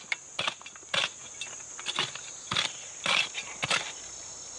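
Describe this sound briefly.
Short-handled folding entrenching tool chopping into clay soil.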